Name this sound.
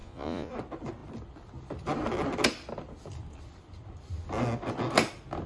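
car seat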